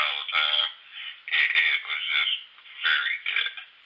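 Only speech: a man talking over a telephone line, thin and narrow in sound, in short bursts with brief gaps.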